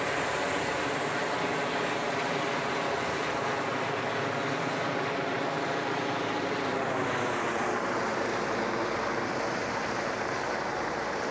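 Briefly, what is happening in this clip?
Police helicopter flying low overhead: a steady drone of rotor and turbine with many even tones.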